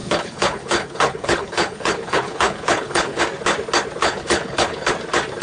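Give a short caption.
Bradley power hammer working: a steady mechanical hum.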